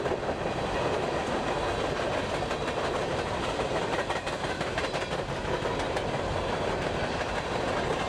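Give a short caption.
Freight train of open-top hopper cars rolling steadily past close by: a constant rumble of wheels on rail with a continual clickety-clack of wheel clicks.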